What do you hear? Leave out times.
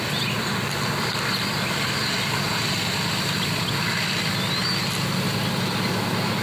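Beechcraft Bonanza D35's six-cylinder piston engine droning steadily at low power through the landing and rollout.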